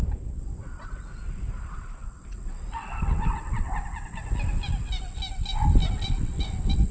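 Geese honking in a rapid run of calls about a third of the way in, then a shorter burst near the end, over a steady low rumble.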